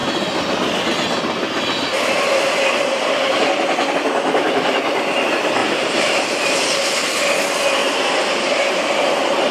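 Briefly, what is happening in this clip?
Canadian Pacific diesel freight train passing close by.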